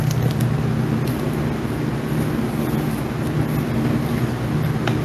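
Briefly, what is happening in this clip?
Steady low hum with a few faint, short clicks.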